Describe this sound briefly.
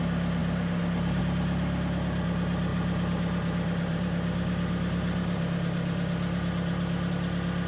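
Freshly swapped 1.9 TDI four-cylinder diesel engine in a VW Polo, running at a steady idle with the bonnet off.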